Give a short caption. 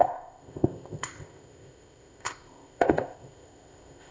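About half a dozen sharp clicks and knocks of tools and parts being handled at a workbench, as a heavy battery cable with a crimped lug is set in a vise and a handheld propane torch is picked up.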